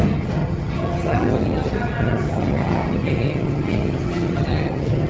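Indistinct talking that the recogniser did not catch, with two dull low thumps in the first second.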